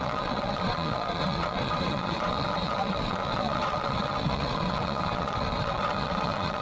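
Footplate noise inside the cab of A1 Pacific steam locomotive 60163 Tornado: a loud, steady mix of low rumble and hiss, with a few steady tones running through it.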